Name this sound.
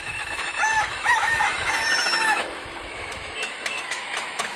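rooster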